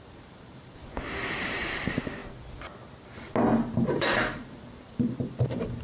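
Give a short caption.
A bar of soap handled on a wooden table beside a plate and knife.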